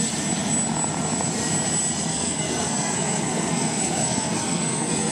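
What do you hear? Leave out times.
Bell 206 JetRanger turbine helicopter running on the ground with its main rotor turning.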